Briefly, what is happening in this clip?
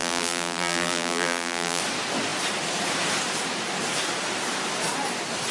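Steady, loud hiss-like machinery noise from an ice-bag palletizing line, with conveyors running and a robotic palletizer working.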